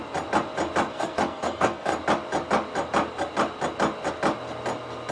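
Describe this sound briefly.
Indexable-insert face mill cutting across a cast-iron exhaust manifold flange: a rapid, even chatter as the inserts strike the metal one after another, over a faint steady hum from the milling machine.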